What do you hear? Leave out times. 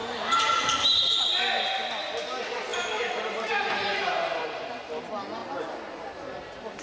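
A handball bouncing on a sports-hall floor amid players' shouts, with a few short, high, steady whistle blasts, all echoing in a large hall.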